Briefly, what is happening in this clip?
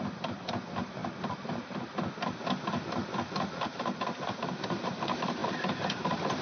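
A loader's engine running steadily while its bucket pushes crushed rock out over geogrid, the stones clattering in many small rattles.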